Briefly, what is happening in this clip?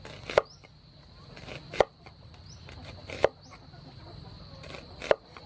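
Knife slicing an onion on a wooden cutting board.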